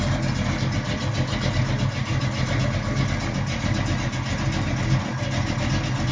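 Heavily cammed Chevrolet big-block V8, a 454 stroked to 489 cubic inches with headers, idling steadily in a 1972 Chevelle SS454.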